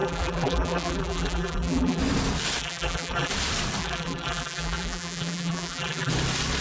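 Packaging rustling and crinkling inside a cardboard box as parts are lifted out, with a few light clicks at the start and a steadier rustle from about two and a half seconds in.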